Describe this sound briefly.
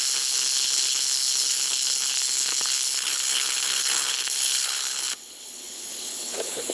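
AC TIG welding arc from a Longevity Tigweld 200SX buzzing steadily while tack-welding aluminum.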